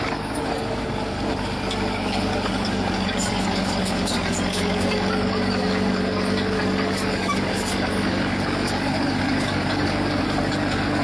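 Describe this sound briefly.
Diesel engine of a heavy construction machine running under load.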